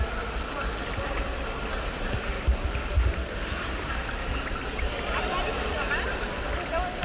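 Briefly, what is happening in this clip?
Indistinct voices of people talking over a low, steady rumble.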